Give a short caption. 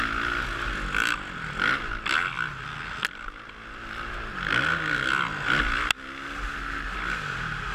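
Motocross bike engine racing, heard through a helmet-mounted camera: the revs rise and fall over and over as the throttle is opened and closed through turns and jumps, over a steady rush of wind noise and some rattling from the bike over rough ground.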